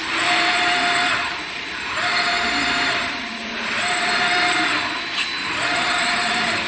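KUKA KR22 industrial robot arm's servo drives whining as the arm moves, a short steady whine repeating about every two seconds, four times, with a swell of mechanical hiss on each move. A sharp click near the end.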